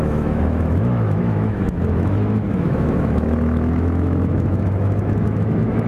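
Motorcycle engine running under way at a steady road speed. Its note shifts about half a second in, then holds steady.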